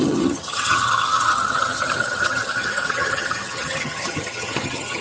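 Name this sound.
water tap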